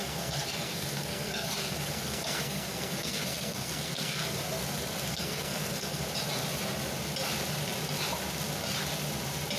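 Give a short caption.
Fried rice with squid and stink beans sizzling in a metal wok while a spatula stirs and scrapes through it.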